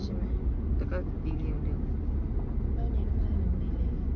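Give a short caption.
Steady low rumble of a car's engine and tyres heard from inside the cabin while driving.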